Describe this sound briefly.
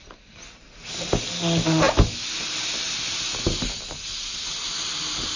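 Air escaping through the open neck of an inflated balloon as it deflates, heard from inside the balloon.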